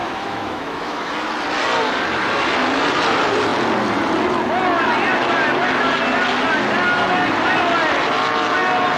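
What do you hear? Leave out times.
Several winged dirt-track sprint car engines racing at once, their pitch rising and falling continuously as the cars accelerate down the straights and lift through the turns.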